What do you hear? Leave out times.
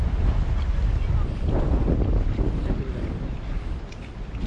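Wind buffeting the microphone: a loud, uneven low rumble, with faint distant voices now and then.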